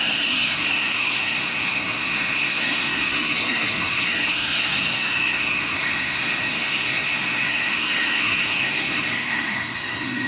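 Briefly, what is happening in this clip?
Small handheld electric rotary polisher with a felt pad running on wet glass, polishing out scratches: a steady high-pitched motor whine.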